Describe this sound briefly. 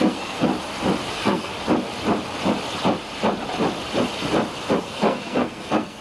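Steam locomotive working hard, heard from the train: a steady, even rhythm of exhaust beats over continuous steam hiss.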